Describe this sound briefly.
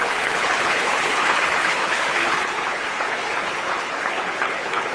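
Audience applauding.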